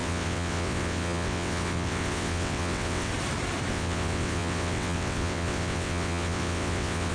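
Waterfall cascades rushing steadily into a river pool, an even, unbroken noise of falling water.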